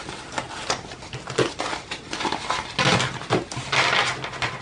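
A stack of paper banknotes rustling as it is handled and tucked into a plastic binder envelope. There are a few light taps, and two louder rustles about three and four seconds in.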